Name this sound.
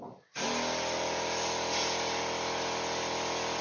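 sprayer pump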